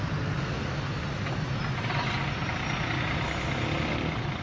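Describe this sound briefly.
Busy city street traffic: the steady hum of vehicle engines, buses and trucks among them, running and passing, with a few short sharp clicks.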